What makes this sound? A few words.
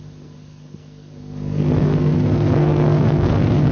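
hum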